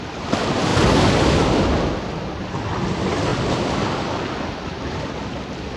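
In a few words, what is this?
sea waves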